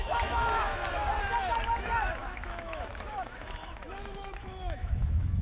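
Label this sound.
crowd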